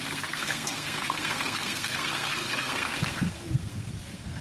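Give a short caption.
Skin-on pork deep-frying in a pot of hot oil: a dense, steady crackle and sizzle.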